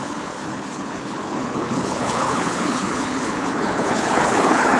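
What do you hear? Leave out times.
Road traffic passing on a wet road.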